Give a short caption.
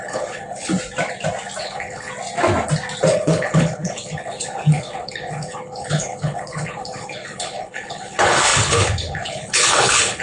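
Lit gas stove burner hissing under a pot of heated water while washed lentils are tipped in from a plate, with small taps and splashes.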